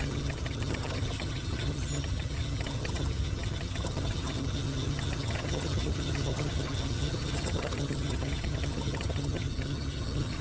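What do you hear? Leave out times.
Steady rumble of a moving vehicle, with wind noise on the microphone.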